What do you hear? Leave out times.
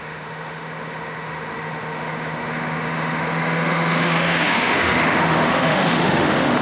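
Two cars driving past on a country road.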